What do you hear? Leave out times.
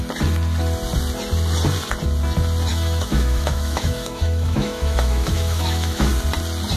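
Egg fried rice sizzling in a hot metal wok while a metal spatula stirs and tosses it, with frequent scrapes and knocks of the spatula against the wok.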